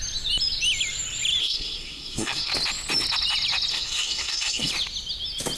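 Background birdsong: many short high chirps and whistles, with a fast dense trill from about two and a half seconds to three and a half seconds in, and a few sharp clicks.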